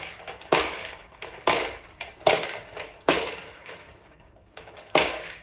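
Child's push popper toy being worked back and forth on the floor, its plastic balls clattering against the clear dome in loud bursts about once a second, six in all with a short pause before the last.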